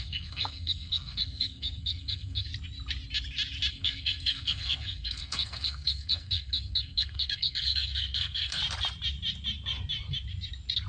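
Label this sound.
frog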